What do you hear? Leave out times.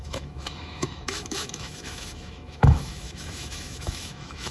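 Blue shop towel rubbed over the aluminium skin of a motorcycle muffler during wet sanding, a faint scuffing with small clicks.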